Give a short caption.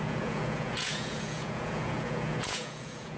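Several short, sharp bursts and clicks from a cordless impact wrench and loose metal parts as the 13 mm bolts holding a 5.7 Hemi's oil pump are run out. A steady low hum runs under them throughout.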